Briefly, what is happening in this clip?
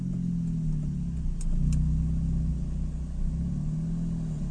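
A car's engine and road rumble heard from inside the cabin while the car creeps along in slow traffic.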